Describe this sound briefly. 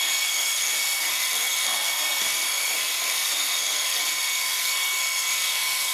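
Handheld plastic extrusion welder.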